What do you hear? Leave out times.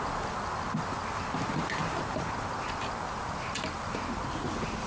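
Irregular light knocks and clicks, about a dozen spread unevenly.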